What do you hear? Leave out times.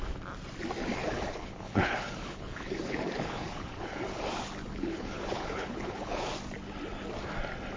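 Kayak paddling: a double-bladed paddle dipping and pulling through the water in repeated strokes.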